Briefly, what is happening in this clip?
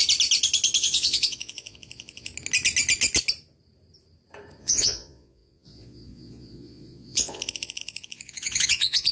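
Lovebird singing its long 'ngekek' chatter.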